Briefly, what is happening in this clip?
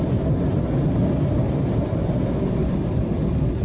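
Inside a jet airliner's cabin during the landing rollout: a steady, loud rumble of the engines and the wheels on the runway.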